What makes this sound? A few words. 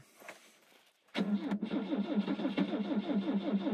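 car starter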